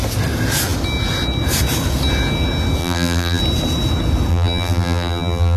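Steady low rumble inside a stopped pickup truck's cab: the engine idling while strong, gusty wind from a snow squall buffets the vehicle, with a few faint ticks.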